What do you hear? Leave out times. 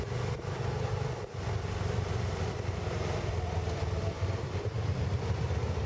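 Motorcycle ridden at low town speed, heard from the rider's seat: its engine running steadily under wind and road noise, easing off briefly a couple of times.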